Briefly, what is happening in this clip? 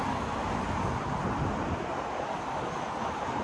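Steady city street traffic.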